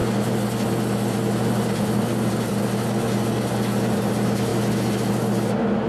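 Stick (SMAW) arc welding with a 7018 electrode: a steady frying crackle and hiss from the arc that breaks off about a second before the end. A low hum runs on underneath throughout.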